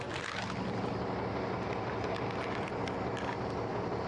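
Caterpillar C13 ACERT inline-six diesel engine of a 2009 NABI 416.15 transit bus idling steadily while the bus stands still.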